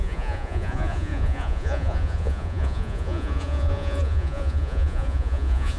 Paris, Marché Richard Lenoir, Market ambience
Marché Richard Lenoir. General ambience.
Paris, France, May 2011